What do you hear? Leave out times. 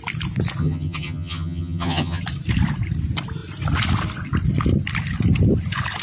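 Footsteps squelching and sloshing in the wet mud and shallow water of a flooded rice paddy, a series of irregular steps.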